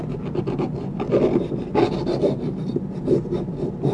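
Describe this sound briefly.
An emery board rasping against a monkey's fingernails in runs of quick, irregular strokes with short pauses between them.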